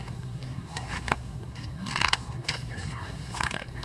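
Scissors snipping through a thick stack of folded paper, with the paper rustling as it is handled. There are several short snips and a longer, louder cut about halfway through.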